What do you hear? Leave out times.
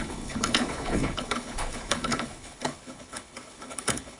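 Metal tuning pegs being screwed by hand into the wooden body of a homemade gusli with a screwdriver: a run of irregular small clicks and scraping as the screwdriver turns and the pegs thread into the wood.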